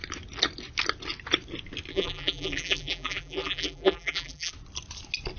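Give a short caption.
Close-miked chewing of raw seafood sashimi: wet mouth sounds with many quick, irregular clicks and smacks, a few of them louder.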